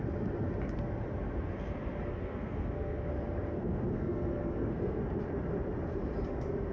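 Berlin S-Bahn train running along the track, heard from inside the carriage: a steady rumble of wheels on rails with a faint steady hum over it.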